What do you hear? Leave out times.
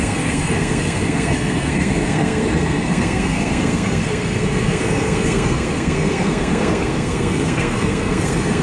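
Indian Railways passenger coaches rolling past close by: a steady rumble of wheels on the rails.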